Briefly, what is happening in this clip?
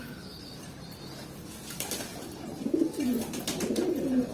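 Flock of domestic pigeons cooing.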